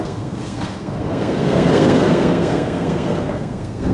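Vertical sliding blackboard panels being pushed along their tracks: a smooth swell of noise that rises to a peak about halfway through and then fades.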